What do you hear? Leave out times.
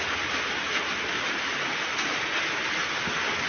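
Steady rain falling, an even hiss.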